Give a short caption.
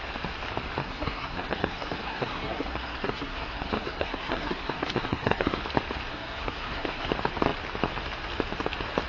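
Steady rain falling on forest foliage and a wet path: an even hiss with many close drops tapping irregularly.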